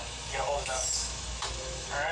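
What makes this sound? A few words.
click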